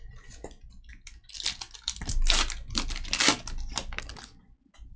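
Crinkling and rustling of trading-card packaging and cards being handled, in a dense cluster of crackles that is loudest between about one and a half and four and a half seconds in.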